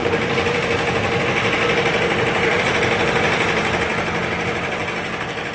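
Small river motorboat's engine running with a fast, even beat, fading away toward the end.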